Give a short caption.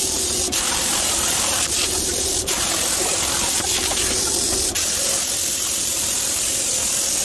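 CNC plasma cutter burning through steel plate: a steady hiss of air and arc. It is broken now and then by short stops and sharp clicks as the torch finishes one cut and pierces for the next.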